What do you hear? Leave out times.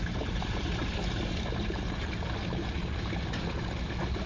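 Marina water trickling and lapping steadily against the dock, over a steady low hum.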